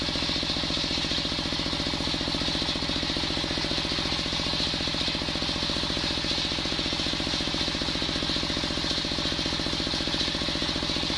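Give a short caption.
Large sawmill circular saw blade ripping lengthwise through a coconut palm log, with the drive engine running steadily underneath.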